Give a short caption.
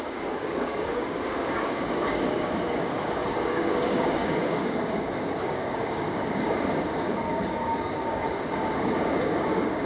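Southeastern electric multiple-unit trains running on the tracks by the platform.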